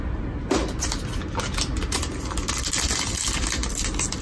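Plastic wrapper of a Donruss football card pack being torn open and crinkled by hand: a sharp tick under a second in, then a run of crackling that grows louder toward the end.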